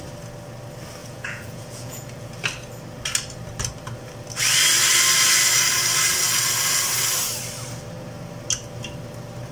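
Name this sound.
rework station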